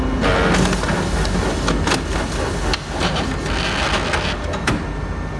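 Fuji Xerox DocuCentre VI C4471 colour copier running a print job with a grinding noise and several sharp clicks or knocks through its steady mechanical noise. The paper is jamming in the exit assembly (error 047-211).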